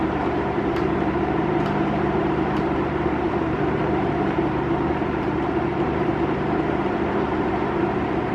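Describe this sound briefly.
Sunhow IH-700 induction cooker running at its maximum power setting under a steel pot of water, giving a steady hum and whir. A few faint clicks come from its control buttons being pressed.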